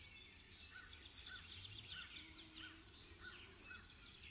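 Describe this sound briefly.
Chipping sparrow singing: a few sharp high chips spaced further and further apart.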